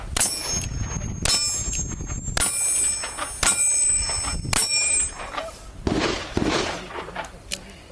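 Five revolver shots about a second apart, each followed by the high metallic ring of a steel target being hit.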